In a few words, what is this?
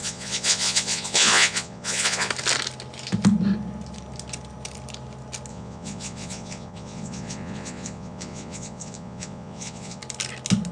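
booster pack wrapper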